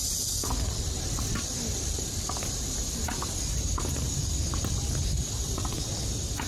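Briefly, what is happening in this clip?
Tennis balls being struck by rackets in a fast rally.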